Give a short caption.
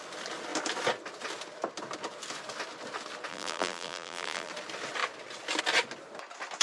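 Sailboat under way at sea: steady rushing of water and wind.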